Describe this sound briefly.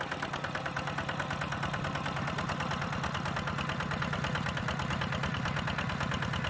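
Single-cylinder diesel engine of a two-wheel walking tractor running steadily while pulling a disc plow through soil.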